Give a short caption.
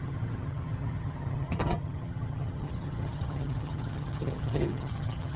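Sweet chili sauce with vegetable strips simmering in a stainless steel pan: soft bubbling over a steady low hum.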